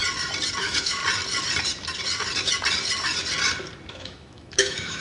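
Wire whisk stirring and mashing boiled chicken in broth in an aluminium pressure cooker pot, its wires scraping and clinking against the metal. The stirring stops about four seconds in, and a single knock follows shortly after.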